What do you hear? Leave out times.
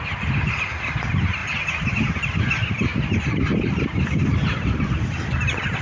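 A huge flock of rooks calling all at once, a dense, unbroken chorus of cawing.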